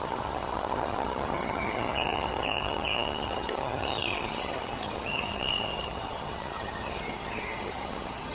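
Steady hiss of a trail camera's microphone with a low hum, over which a few faint bird calls sound: short high chirps and one quick falling note, scattered from about one and a half seconds in.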